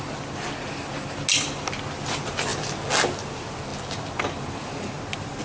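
Small metal clicks as the rebound adjuster knob is lifted off the top of a suspension fork and handled: one sharp click about one and a half seconds in, a softer knock a little later and a faint tick.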